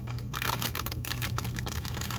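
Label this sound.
card pack wrapper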